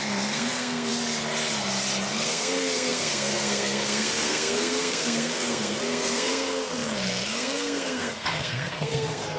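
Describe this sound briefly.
Diesel engine of a pulling tractor running hard under heavy load as it drags a weight sled.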